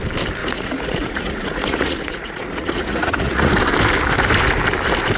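Zero 10X electric scooter ridden over a gravel track: steady tyre and riding noise with many small clicks and rattles, and wind on the microphone. It gets louder a little past halfway.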